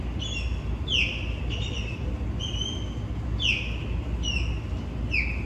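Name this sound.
bird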